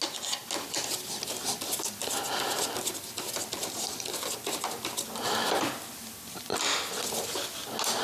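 Small metal clicks and ticks of an Allen key turning a cap-head screw into a motorcycle's shift linkage, the tool clinking against the screw head and linkage at an uneven pace, with a few louder clicks near the end.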